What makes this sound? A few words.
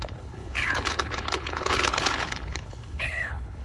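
cat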